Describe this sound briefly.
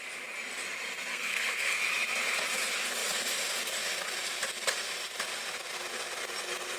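A diesel-hauled train passing close by, wheels clicking and rattling over the rail joints, with a Class 55 Deltic's engines running as it goes past.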